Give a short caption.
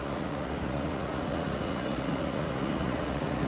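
Electric locomotive 102001 pulling a passenger train out of the station as it approaches and passes, its running noise growing steadily louder. A steady whine holds under the noise, wavering slightly in pitch.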